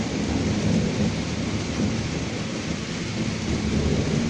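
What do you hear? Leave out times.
Distant thunder from a passing thunderstorm, rumbling low and slowly dying away.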